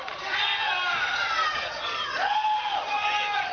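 Indistinct raised voices calling out, with one long, high call about two seconds in.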